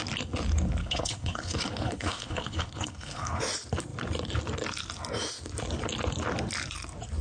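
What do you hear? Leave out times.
Close-miked chewing of steamed yellow stingray: a dense, continuous run of wet crunches and mouth clicks as the wing's cartilage is bitten and chewed, with a few short lulls.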